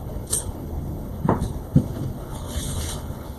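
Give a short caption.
Small metal hand tools and hardware being handled and set down.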